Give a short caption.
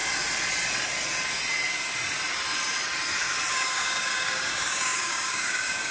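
Electric rotary polisher with a foam buffing pad running steadily against a scooter's plastic body panels, giving a continuous motor whine.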